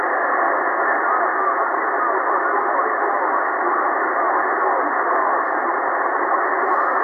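Tecsun PL-880 shortwave receiver's speaker playing the 80-metre amateur band in LSB: a steady, muffled hiss through its 2.3 kHz bandwidth filter, with a weak single-sideband voice faintly beneath it as the set is fine-tuned.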